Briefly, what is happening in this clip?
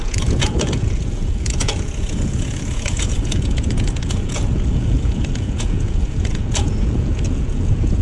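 Wind rushing over the microphone and a road bike's tyres rumbling on the road surface while riding at speed, with scattered clicks and knocks from bumps in the road.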